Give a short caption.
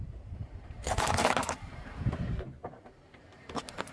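A car tyre rolling slowly over objects and crushing them, in a run of short clips that start and stop abruptly: cracking and crunching of plastic and squashing of soft toys and balloons under the wheel, with tyre and road noise between.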